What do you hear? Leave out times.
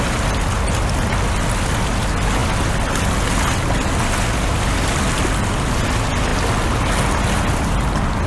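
Steady outdoor ambience of a city river embankment: a continuous low rumble with an even wash of noise over it and no distinct events.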